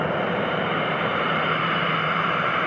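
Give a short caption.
Boeing 737's twin jet engines at taxi power: a steady rushing jet noise with a low hum underneath.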